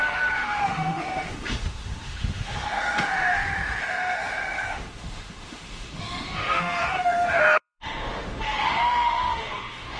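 A flock of sheep bleating, several overlapping calls one after another, one of them long and drawn out. The sound drops out for a moment about eight seconds in.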